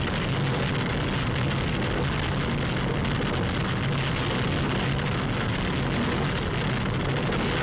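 Car driving on a wet road in heavy rain, heard from inside the cabin: a steady, loud mix of engine and tyre noise with a low hum under a hiss of rain and spray.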